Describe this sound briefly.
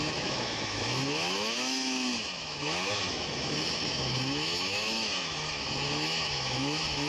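Snowmobile engine revving up and down again and again as the throttle is worked, over a steady rushing hiss.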